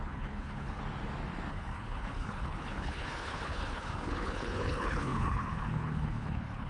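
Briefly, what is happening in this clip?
Road traffic.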